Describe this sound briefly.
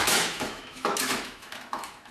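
Irregular knocking, tapping and scraping of a pry tool against a wooden window frame as an old window is worked loose, in clusters with short pauses between them.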